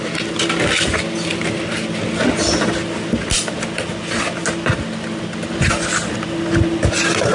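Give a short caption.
Cardboard shoe box and its paper lining being handled: irregular taps, scrapes and rustles.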